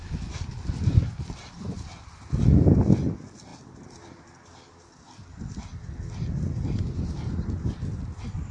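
Hoofbeats of a pony cantering on grass, coming and going in loudness, with a loud low burst about two and a half seconds in.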